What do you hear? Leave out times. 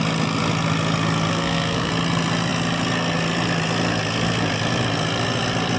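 Farmall pulling tractor's engine running hard at a steady speed as the tractor pulls down the track.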